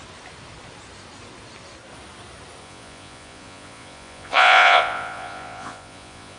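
A male deer (kijang) barking once, a single loud, harsh call about four and a half seconds in that lasts about half a second and trails off in an echo over the next second.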